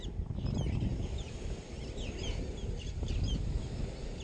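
Birds chirping in many short, quick calls over a loud, steady low rumble of wind and surf.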